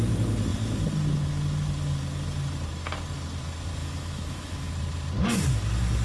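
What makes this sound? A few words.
boat engine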